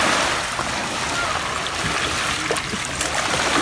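Shallow sea water washing and lapping at the shore, a steady rush of noise.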